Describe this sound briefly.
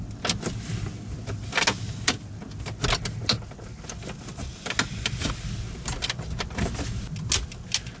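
Interior plastic trim of a Mercedes CLA 250 creaking and clicking irregularly over the low road hum while the car is driven: cabin rattles from the plastic panels.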